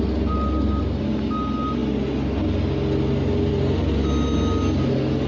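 ASV RT-30 Posi-Track compact track loader's engine running steadily while its backup alarm beeps: three short beeps about a second apart in the first half and one more near the end, the sign that the loader is moving in reverse.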